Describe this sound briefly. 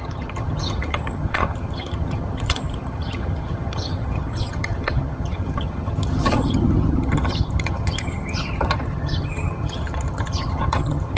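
Small dog licking and chewing at a melting ice cube and its meltwater on wooden deck boards: irregular wet smacks and clicks, a few of them sharper, over a low steady rumble.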